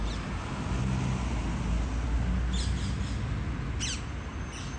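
Parakeets calling in a few short, sharp calls, the strongest a falling call about three and a half seconds in, over the steady low rumble of street traffic.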